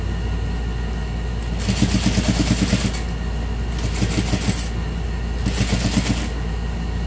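Juki sewing machine stitching a seam in three short runs of rapid needle strokes, about a second each with brief pauses between, over a steady low hum.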